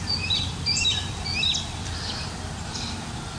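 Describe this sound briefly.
Several small birds chirping in short, overlapping high notes, with a few longer whistled calls, over a steady low background rumble.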